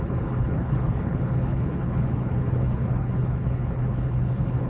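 Steady road and engine noise inside a moving car's cabin while it cruises on a highway, with a constant low hum and no change in speed or revs.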